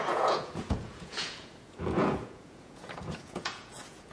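Handling noises of a 1:10 RC pan car chassis being picked up, turned onto its side and set down on a setup board: a series of soft knocks, scrapes and rustles, with a sharper click shortly before the end.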